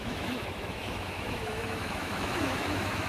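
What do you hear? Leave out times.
Sea washing against the rocks below the cliff path, a steady rush mixed with wind noise.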